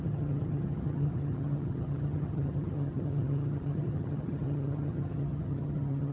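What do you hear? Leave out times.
Mercury Pro XS outboard motor running at speed on a bass boat, with the rush of wind and water around the hull.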